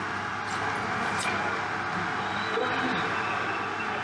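Steady low background noise with no speech, broken by a brief click about one and a half seconds in.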